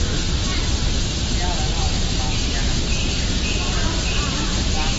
in the Park, Cicadas cry, Bird calls, Traffic Sound
Taipei City, Taiwan, 28 June 2015, 18:29